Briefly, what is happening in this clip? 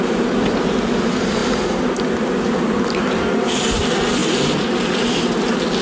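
Honeybees buzzing in a steady, dense hum.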